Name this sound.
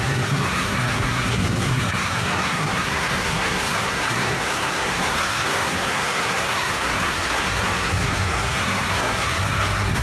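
rain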